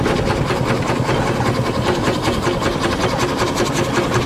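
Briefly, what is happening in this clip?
3-inch scale Fowler R3 showman's steam engine under way, running with a fast, even beat and mechanical clatter from its motion.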